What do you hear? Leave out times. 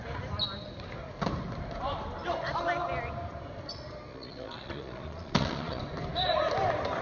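Volleyball rally on a hardwood gym court.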